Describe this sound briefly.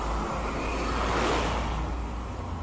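Articulated city bus driving past at close range.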